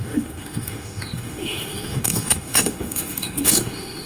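Sharp plastic clicks and knocks from a white plastic drain fitting being handled and knocked at the bottom outlet of a plastic water tank: three quick clicks about two seconds in, then one louder one a second later.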